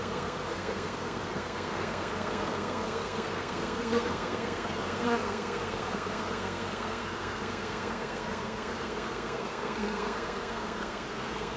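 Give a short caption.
Steady buzzing hum of many Carniolan honey bees flying in and out at the hive entrance, swelling briefly a few times as single bees pass close.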